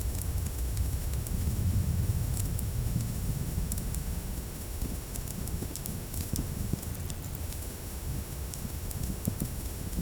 Soundscapes > Nature
Campfire RockyMountains 03
Field recording of a dying campfire's embers with wind, plane, and vehicle noises in the background.
burning, crackle, fire